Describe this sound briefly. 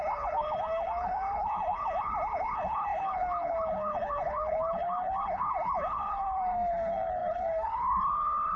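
Several emergency-vehicle sirens sounding together: a fast warbling yelp, a slow rising-and-falling wail, a steady tone and a pulsing tone.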